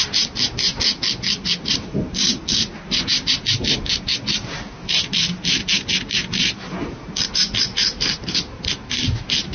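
Straight razor scraping through lathered stubble on a man's face in quick, short strokes, about five a second. The strokes come in runs broken by brief pauses.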